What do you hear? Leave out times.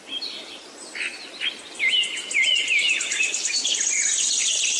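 Many small birds chirping and twittering.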